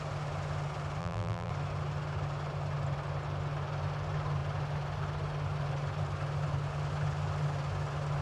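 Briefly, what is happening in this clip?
A Massey Ferguson combine harvester threshing barley up close, its engine and threshing gear running with a loud, dense rush.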